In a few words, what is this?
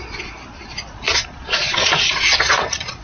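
paper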